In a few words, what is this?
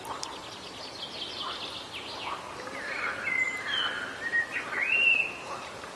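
songbird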